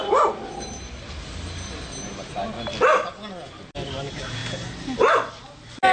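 A dog barking in short single barks: two in quick succession at the start, one about two and a half seconds in and one near the end, over a low murmur of voices.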